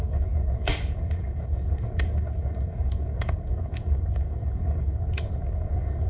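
Wood fire burning in a cast-iron wood stove with the glass door shut, its thick logs fully alight. A steady low rumble comes from the flames, with scattered sharp crackles and pops from the burning wood; the loudest pop comes about a second in.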